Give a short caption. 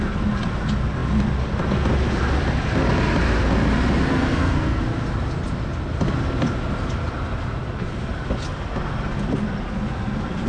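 City street noise of traffic and passing vehicles, with a steady low rumble.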